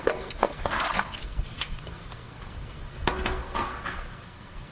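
Stainless steel tray clinking and knocking against a stainless steel bowl as raw chicken pieces are tipped off it into the bowl. There is a cluster of clinks in the first second and a half, and another clatter at about three and a half seconds.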